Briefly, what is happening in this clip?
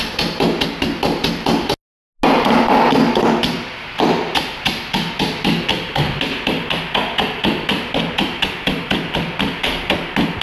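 Wooden pestle pounding garlic, salt and red chillies in a wooden mortar, crushing them into a spice paste.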